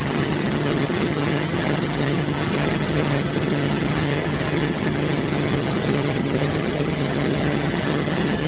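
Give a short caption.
Helicopter in flight heard from inside the cabin: a loud, steady drone of engine and rotor with a thin, steady high whine over it.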